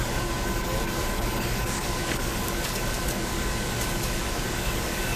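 Acela Express train running, heard from inside a passenger car: a steady low rumble and hiss with a faint steady whine and a few light ticks.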